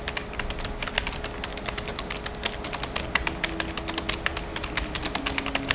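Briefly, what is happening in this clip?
Computer keyboard typing: quick, irregular keystrokes as text and numbers are entered, over a steady background hum.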